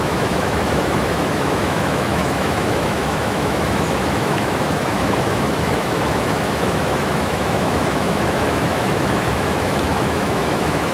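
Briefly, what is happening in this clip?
Water pouring over a concrete weir and churning in the pool below: a steady, even rush.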